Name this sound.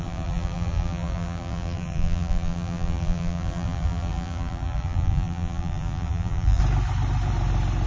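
diesel engine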